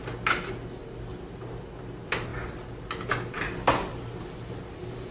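Handling noise as SATA cables are plugged into SSDs on the back of a PC case: a few scattered plastic clicks and light knocks, bunched together between three and four seconds in.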